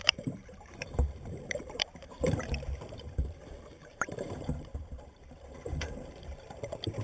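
Seawater sloshing and gurgling around a camera held at and just below the surface, muffled underwater, with irregular low thumps and scattered sharp clicks.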